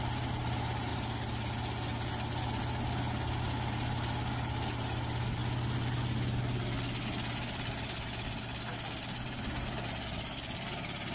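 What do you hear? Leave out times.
Tata Hitachi mini excavator's diesel engine running steadily with a low hum while the excavator digs, its level swelling and dipping slightly with the working load.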